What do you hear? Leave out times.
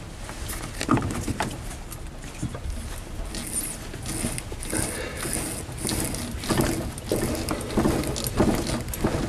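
A quarter-inch BSP tap being worked by hand into a block of acetal plastic on a mini lathe, the spindle turned by hand rather than under power. It makes irregular soft scraping with scattered light clicks.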